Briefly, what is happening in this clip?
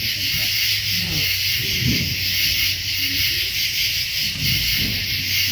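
Steady high-pitched chorus of night insects, with faint low murmurs of voices underneath.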